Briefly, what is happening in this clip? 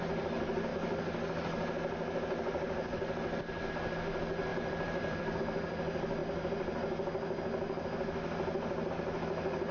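Steady, loud drone of the small engine and propeller of the model aircraft carrying the camera, heard from on board as it climbs.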